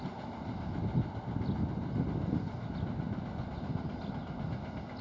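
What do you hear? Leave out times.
Commuter train running away down the track, the steady noise of its wheels on the rails fading into the distance.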